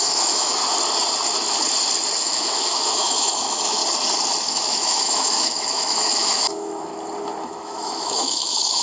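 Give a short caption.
River water rushing and splashing past a moving boat, with wind noise, as it crosses rapids.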